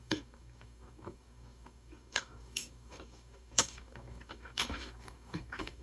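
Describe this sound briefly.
A person chewing a mouthful of spicy stir-fried noodles up close.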